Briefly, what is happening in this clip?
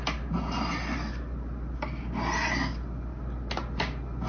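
Pocketknife blade drawn heel to tip along the fine white ceramic rods of a Spyderco Sharpmaker.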